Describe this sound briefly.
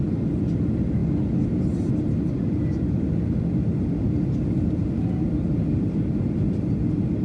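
Steady low roar of an airliner's jet engines and rushing air, heard inside the passenger cabin beside the engine during descent.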